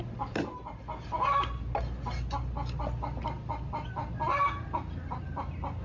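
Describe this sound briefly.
Meat cleaver chopping raw chicken on a wooden cutting board.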